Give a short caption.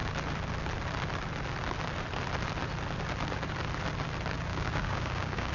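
Steady monsoon rain falling, a continuous even hiss of drops.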